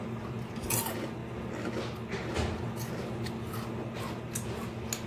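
Someone chewing a crisp Bugles corn snack from freshly baked nuts-and-bolts mix: a run of irregular sharp crunches, the first clear one about a second in.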